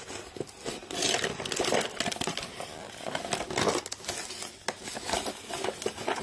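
A cardboard toy box and its packaging being handled and opened: irregular crinkling, rustling and tearing, with a few sharp taps and knocks.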